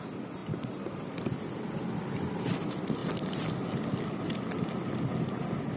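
A mother dog licking and mouthing a newborn puppy that is still in its birth sac: wet licking with crackling of paper and plastic wrappers in the whelping box, the crackling densest around the middle.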